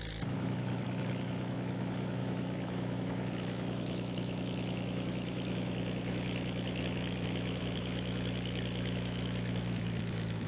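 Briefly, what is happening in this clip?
Bell P-63 Kingcobra's Allison V-1710 V12 engine cold-starting.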